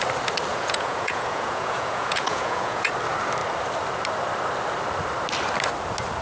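Open-air baseball practice field: a steady background hiss with scattered sharp cracks and knocks of balls striking bats and gloves.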